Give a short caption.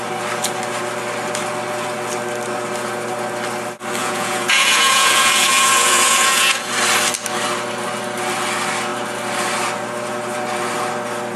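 Band saw running steadily while its blade slices through a glued-up wood block for thin inlay slices.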